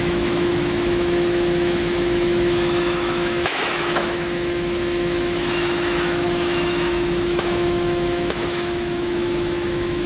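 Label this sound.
hammer on glass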